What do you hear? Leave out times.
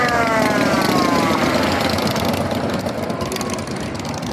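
A siren winding down.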